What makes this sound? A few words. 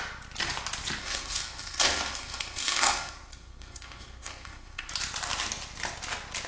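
card pack wrapper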